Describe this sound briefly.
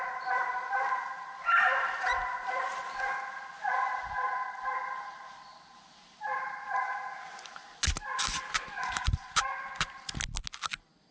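A pack of deer hounds baying in long drawn-out, overlapping calls as they run a deer.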